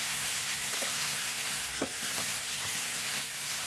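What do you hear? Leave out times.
Pork, cabbage and bean sprouts sizzling steadily in a frying pan as they are stir-fried with chopsticks.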